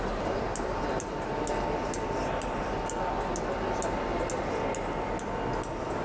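Railway station background noise with a steady hum and a regular light ticking, about two ticks a second, starting about half a second in.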